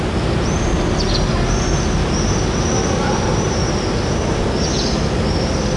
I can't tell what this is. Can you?
Soundscapes > Urban
250629 07h58 Albi Church of St. Salvy - Bells - MKE600
Subject : Recording the Church of St. Salvy with a shotgun mic aiming for the bells. Date YMD : 2025 June 29 Morning 07h58 Location : Church of St. Salvy Albi 81000 Tarn Occitanie France. Sennheiser MKE600 with stock windcover P48, no filter. Weather : Sunny no wind/cloud. Processing : Trimmed in Audacity. Notes : There’s “Pause Guitare” being installed. So you may hear construction work in the background.